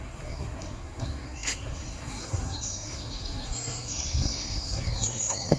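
Several songbirds singing and chirping at once, with many short high calls and quick gliding notes that grow busier in the second half. Underneath is a steady low rumble, with a couple of soft knocks near the end.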